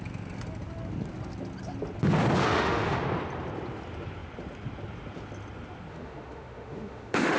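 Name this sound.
explosion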